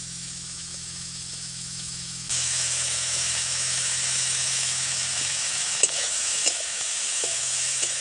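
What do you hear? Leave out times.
Mutton pieces sizzling as they fry in a metal wok, with the scrape and clink of a metal spatula stirring them.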